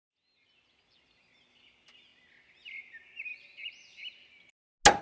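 Bird-like chirping, high and quiet, for a couple of seconds, then a single loud, sharp hit about five seconds in.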